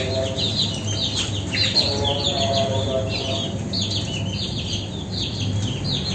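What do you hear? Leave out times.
Many small birds chirping continuously, a dense chatter of quick, high chirps.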